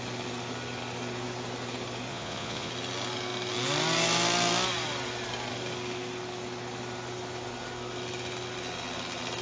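Motorised pole saw running among branches overhead, with a steady pitch; about three and a half seconds in it revs up briefly, louder and rising in pitch, then drops back.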